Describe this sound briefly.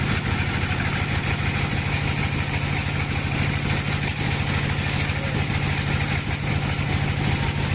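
Band sawmill running steadily as its blade rips lengthwise through a log: a constant low machine hum under the hiss of the blade cutting wood.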